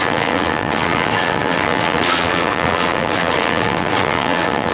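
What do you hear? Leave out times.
Humanoid robot walking: its joint drives run with a steady mechanical whine, under a regular patter of footfalls.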